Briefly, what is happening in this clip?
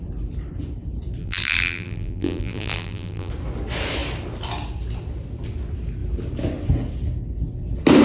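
A few short clatters and knocks on a hard laminate floor as a puppy moves about and steps onto a small wooden board, with dry kibble dropped onto the floor.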